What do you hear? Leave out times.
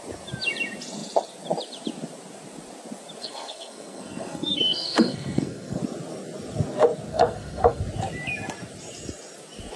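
A knife cutting and chopping through a raw whole chicken on a wooden board.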